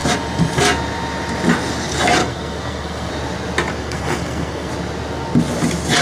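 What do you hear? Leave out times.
Hand trowel spreading grout over a ceramic tile backsplash: irregular scraping of the trowel across the tile, with scattered sharp clicks and taps.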